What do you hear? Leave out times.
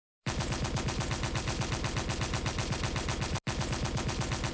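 Machine gun firing one long sustained burst of rapid, evenly spaced shots.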